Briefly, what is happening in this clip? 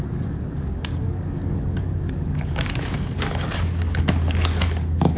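Plastic packaging crinkling as it is handled.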